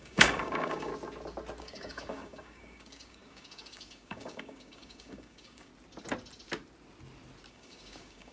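Sliding door with a white frame being handled: a sharp knock about half a second in, with a rattle that fades, then a few scattered sharp clicks as its handle and lock are worked.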